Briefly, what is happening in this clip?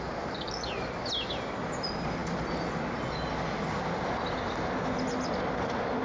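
DB Class 115 electric locomotive and its coaches approaching on the rails, a growing rumble that gets steadily louder.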